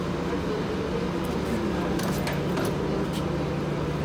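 Steady low hum of running laundromat machines, with a few sharp clicks and taps from about halfway through as buttons are pressed on a Dexter coin-op washer's control panel.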